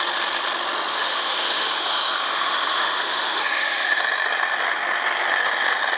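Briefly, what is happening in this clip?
Husqvarna Aspire 18-volt cordless hedge trimmer running steadily, its double reciprocating blades chattering as they cut through hedge foliage and woody stems, with a steady motor whine.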